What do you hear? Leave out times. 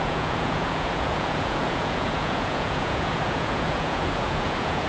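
Steady rush of water pouring over a small weir waterfall.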